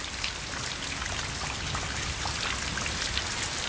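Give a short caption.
Rain falling: a dense patter of drops that fades in and grows louder.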